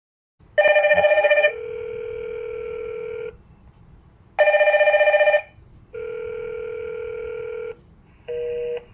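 Hikvision IP video intercom call ringing: a loud warbling ring tone about a second long, then a steadier, lower tone for about two seconds, the pair heard twice. It ends with three short beeps about a second apart as the call is ended.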